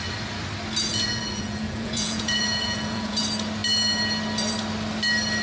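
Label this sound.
train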